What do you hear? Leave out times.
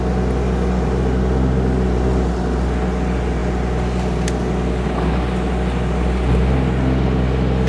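KYMRON ZX22D mini excavator's diesel engine running steadily under work.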